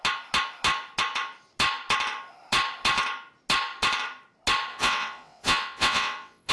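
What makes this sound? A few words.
hammer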